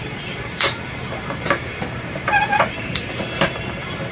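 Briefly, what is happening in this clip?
Plastic interlocking building-block panels clicking as they are pressed together: a few sparse, sharp clicks.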